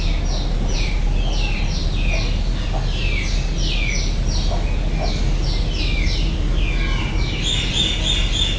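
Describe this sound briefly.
Small birds chirping.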